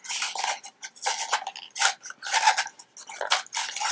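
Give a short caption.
Paper wrapping being handled and torn open by hand: a busy run of irregular crinkling, rustling and ripping.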